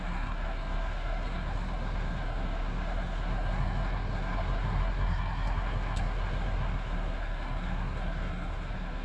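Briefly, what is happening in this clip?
Caterpillar wheel loader's diesel engine running steadily under heavy load while it lifts a heavy steel barge.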